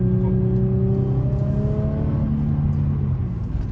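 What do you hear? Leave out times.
Infiniti G35's naturally aspirated VQ35DE V6 heard from inside the cabin, pulling under acceleration with its pitch climbing slowly.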